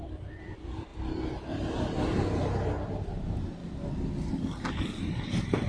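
A motor vehicle's engine running nearby with a steady low hum, growing louder about two seconds in.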